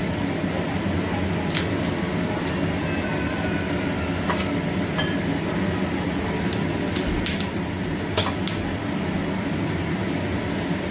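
Scattered sharp clicks and cracks, about a dozen, as cooked crab shell is pulled apart by hand and utensils touch plates, over a steady hum.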